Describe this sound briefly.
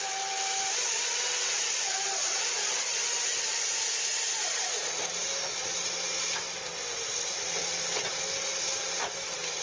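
Fiberpac 370B brash baler at work: the carrying forestry machine's diesel engine and hydraulics running steadily under load while the baler compresses brash into a bundle. Short knocks and squeals of wood and machinery come through the running noise.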